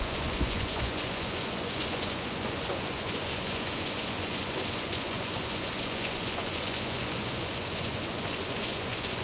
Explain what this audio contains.
Medium Rain Ambience edlarez vsnr
Medium Rain ambience _edlarez vsnr
raining, rain, weather, ambience, medium